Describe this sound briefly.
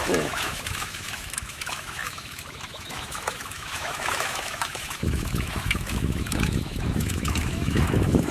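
Splashing and trickling water as a dense mass of stinging catfish thrashes in the shallow water of a drawn-up net and is scooped out with a plastic basket, a busy patter of small splashes.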